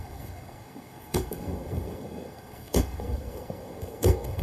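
Thin cardboard code cards being picked up off a towel and tapped onto a stack in the hand: three short sharp clicks, roughly a second and a half apart, with faint card rustle between.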